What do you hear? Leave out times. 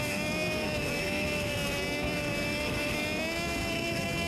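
Motorcycle engine and riding noise sped up with the time-lapse, heard as a steady high-pitched drone over a rushing noise.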